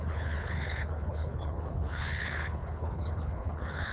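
Crows cawing: three harsh caws roughly a second and a half apart, with a faint quick run of higher bird notes between the last two, over a steady low rumble.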